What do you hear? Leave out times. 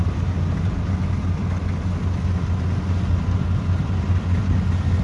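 Crawler rice combine harvester's diesel engine running steadily while harvesting, a constant low drone.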